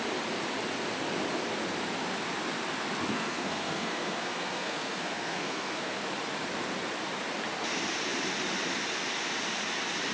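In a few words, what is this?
rain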